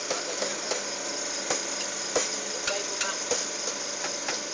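Sticks striking a makeshift drum kit of buckets and metal pots in an uneven rhythm, about three sharp hits a second, over a loud steady mechanical hum.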